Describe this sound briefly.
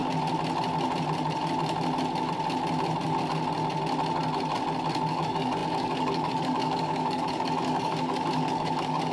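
Domestic sewing machine stitching free-motion embroidery, its needle running steadily and without pause through hooped linen under a free-motion foot.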